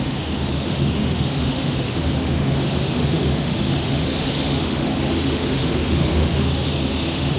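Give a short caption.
Paint spray gun hissing steadily as it lays on waterborne basecoat.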